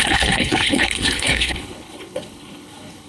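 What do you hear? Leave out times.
Wet berry pulp being crushed by hand inside a cloth, with scattered short wet crackles and rustles.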